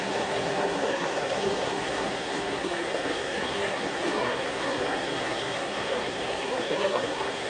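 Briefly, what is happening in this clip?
Steady running noise of a passenger train heard from an open coach door as it rolls into a station: wheels rumbling and rattling over the rails, with a faint steady whine.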